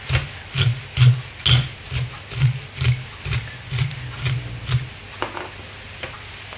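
Velcro raked repeatedly through blister dubbing spun in a dubbing loop, about two strokes a second, teasing the fibres out; one stroke about one and a half seconds in is louder, and the strokes stop a little past halfway.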